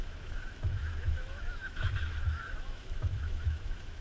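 Dirt-bike engines idling and being blipped on a race start line, muffled as if through a camera housing, with faint wavering pitches and irregular low thumps.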